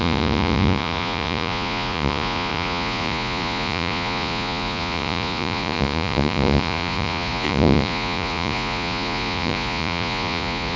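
NI Railways CAF Class 4000 diesel multiple unit's underfloor diesel engines running with a steady drone. A few brief low bumps come about six and seven and a half seconds in.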